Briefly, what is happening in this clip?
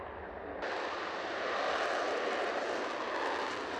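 Mitsubishi F-2 fighter's F110 turbofan engine roaring as the jet rolls along the runway.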